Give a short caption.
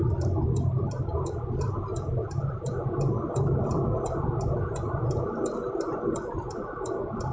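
A car's indicator relay ticking steadily and evenly inside the cabin, over low tyre and engine rumble that dies away as the car slows into a traffic queue.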